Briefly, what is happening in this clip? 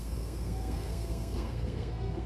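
Hankyu train's sliding doors closing.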